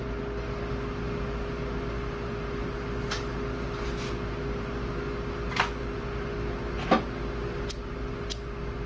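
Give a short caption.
A steady mechanical hum with a constant tone.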